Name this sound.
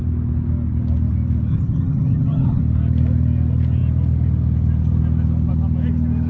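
car engine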